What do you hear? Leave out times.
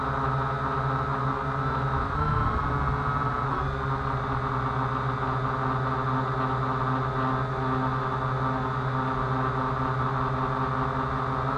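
Syma X8W quadcopter's four brushed motors and propellers whirring steadily, heard through the SJ4000 camera fixed directly to its frame.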